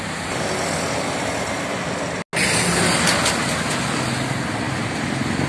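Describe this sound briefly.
Road traffic on a busy city street: cars and auto-rickshaws driving past.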